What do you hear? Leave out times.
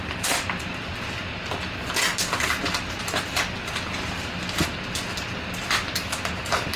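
Hands opening a padded paper envelope and handling a plastic card holder: scattered rustles, crinkles and light clicks.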